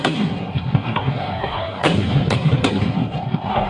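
Firecrackers packed inside a burning Ravana effigy going off: loud sharp bangs, two near the start and a quick cluster of three about two seconds in, over the steady crackle of the fire and smaller crackers.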